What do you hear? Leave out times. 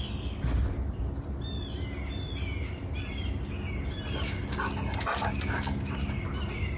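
Birds chirping in short falling calls, with faint, evenly repeated high ticking and sounds from a dog.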